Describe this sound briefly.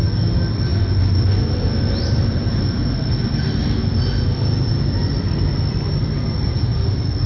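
Outdoor ambience dominated by a steady, high-pitched insect drone, over a low rumble.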